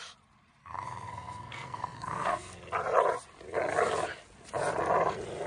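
American bully dogs growling while they bite and pull on a jute tug rag, the growls surging loudly about four times in the second half.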